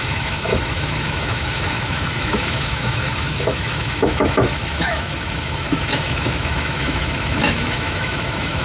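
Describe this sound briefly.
Chilli sambal with squid sizzling in a frying pan as a wooden spatula stirs it, with occasional knocks of the spatula against the pan.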